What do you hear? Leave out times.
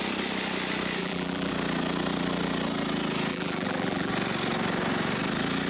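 Cub Cadet mower's small gas engine running steadily, its pitch wavering up and down a little as throttle or load changes.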